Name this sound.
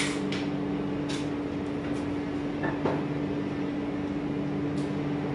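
machine hum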